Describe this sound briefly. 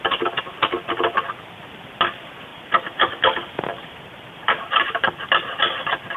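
Quick irregular runs of sharp, dry clicks and cracks in three bursts, from dry bamboo and bamboo-leaf litter being handled and trodden on.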